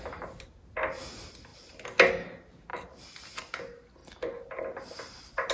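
A few faint clicks and light taps, the sharpest about one and a half seconds in, from a small hex-key tool working the set screw of a motorcycle front axle nut cover as the cover is pressed onto the axle.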